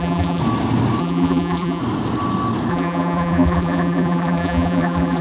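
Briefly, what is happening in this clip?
Heil automated side-loader garbage truck running steadily while its hydraulic arm handles a wheeled trash cart.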